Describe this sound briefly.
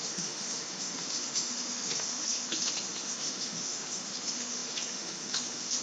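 Computer keyboard typing: short, irregular key clicks over a steady hiss.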